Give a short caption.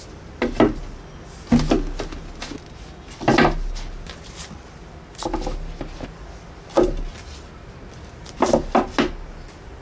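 Paperback books being handled, stacked and set onto a white bookshelf: a string of irregular soft knocks, taps and thuds.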